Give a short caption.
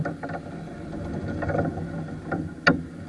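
Go-kart engines running in the distance, a steady drone, with a few sharp knocks.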